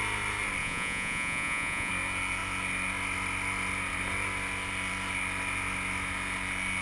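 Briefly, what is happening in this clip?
Honda CBR250R single-cylinder engine running at a steady cruise under wind rush.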